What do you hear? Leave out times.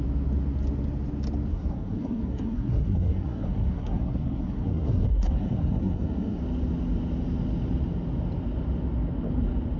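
Car driving along a road: a steady engine and tyre hum, with a few low thumps from bumps and some light ticks scattered through.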